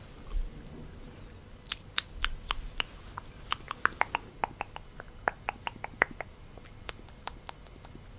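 Close-miked ASMR mouth sounds: a run of short mouth clicks and lip smacks starting about one and a half seconds in and going on at several a second.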